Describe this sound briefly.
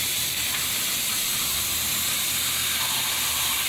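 Thermal oxygen lance burning through a seized steel kingpin: a loud, steady hiss of oxygen rushing through the burning lance rod.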